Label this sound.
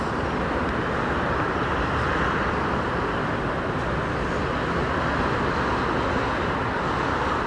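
traffic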